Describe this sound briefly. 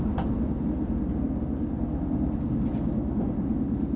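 Inside the cabin of a diesel express train running along the line: a steady rumble of engine and wheels on rail, with scattered light clicks from the track.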